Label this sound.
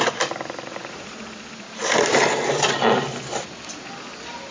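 handling noise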